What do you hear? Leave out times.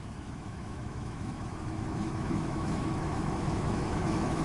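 KAI CC 206 diesel-electric locomotive sounding its horn.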